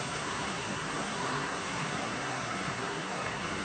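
Vehicle engine idling steadily while stopped, heard from inside the cab, with a low even hum and no sharp sounds.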